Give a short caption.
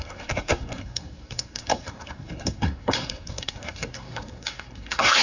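Hand chisel paring and scraping the wooden window sill.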